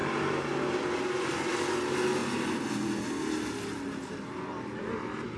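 Several race-truck engines running hard together as the pack of pickups laps the track, their overlapping engine tones swelling louder about two seconds in, then dropping back a little near the end.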